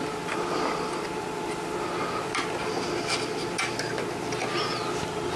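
Scattered light clicks and taps of a hand handling the plastic tubing and fittings inside an opened De'Longhi coffee machine, the two sharpest about two and three and a half seconds in.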